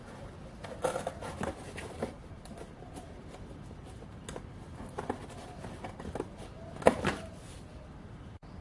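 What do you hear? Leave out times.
Scissors cutting through paper glued to thin cardboard, trimming out a circular disc: a run of irregular short snips with pauses between them.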